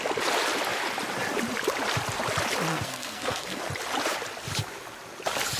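Shallow surf water splashing and sloshing as a landed lemon shark is hauled by the tail through the wash onto the sand.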